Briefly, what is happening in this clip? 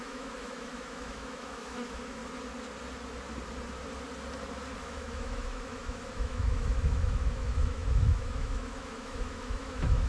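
Honeybees buzzing in a steady hum around their hives during the first cleansing flight of late winter.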